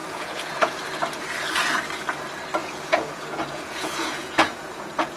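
A spatula stirring a thick, creamy curry gravy in a nonstick frying pan. The gravy simmers with a steady soft sizzle, and the spatula scrapes and clicks against the pan at irregular moments.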